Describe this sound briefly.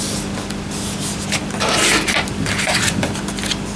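Paper and cardstock rustling and sliding against one another as pieces are handled on a desk.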